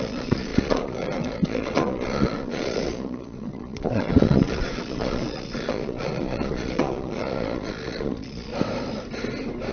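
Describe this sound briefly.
Mountain bike descending a dirt singletrack at speed: steady rolling noise from the tyres, with constant rattle and clatter from the bike over bumps. Sharper knocks from harder hits come several times.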